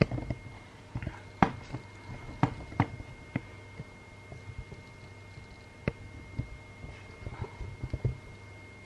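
Irregular light clicks and knocks of objects being handled on a work table, over a steady faint hum with a thin high tone.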